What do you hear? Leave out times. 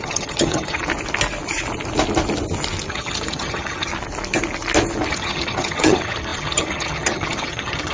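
Potatoes, onions and chillies boiling in a steel pot, a steady hiss, with metal clanks and clatters against the pot.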